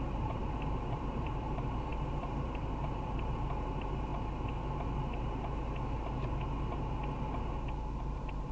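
Car's turn-signal indicator ticking evenly about twice a second while the car sits at idle, over a steady low hum of the idling engine heard in the cabin.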